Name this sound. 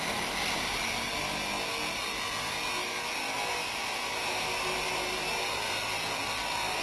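power saw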